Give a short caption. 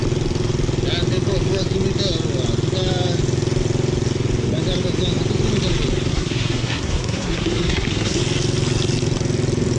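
Small motorcycle engine running steadily at low speed close ahead, heard from a bicycle's handlebar camera over a constant rumble of wind and road noise.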